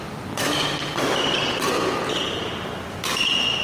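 Badminton rackets striking a shuttlecock during a doubles rally: four sharp hits, the first three in quick succession and the last after a pause of over a second, with short high-pitched squeaks between them.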